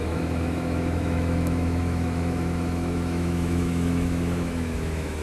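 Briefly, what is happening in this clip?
A boat's outboard motor running under way.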